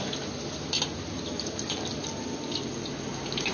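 Chicken momos frying in hot oil in a black iron wok, a steady sizzle, with a few sharp clicks of the steel slotted spatula against the wok.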